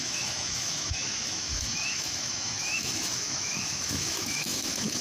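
Steady high-pitched drone of insects. Through the middle a short rising chirp repeats about once a second, and rustling noises start near the end.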